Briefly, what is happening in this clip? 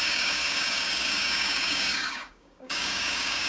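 Small electric food processor running, chopping basil into pesto.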